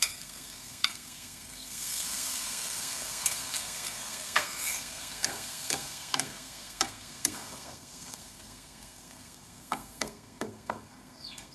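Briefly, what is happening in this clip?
Prawns stir-frying in a hot pan, a wooden spatula scraping and knocking against the pan in quick strokes.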